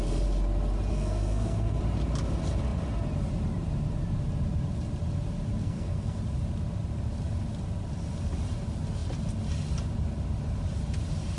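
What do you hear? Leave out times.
Car driving slowly: a steady low engine and road rumble heard from inside the cabin, with a faint whine that rises and falls in pitch now and then.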